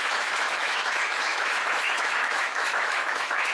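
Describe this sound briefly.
Small seated audience applauding steadily at the close of a speech.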